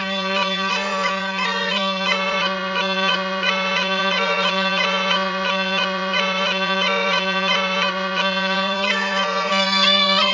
Bhandari Swiss Cottage, Tapovan, By-Pass Road, Tapovan, Rishikesh, Uttarakhand, Inde - Rishikesh - Swiss Cottage Les charmeurs de serpents - Snakes charmers
Rishikesh - Swiss Cottage
Les charmeurs de serpents - Snakes charmers